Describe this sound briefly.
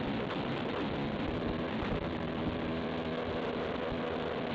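Car engine held at high revs while the car spins donuts with its wheels spinning, the loud recording overloaded and mixed with wind noise on the microphone.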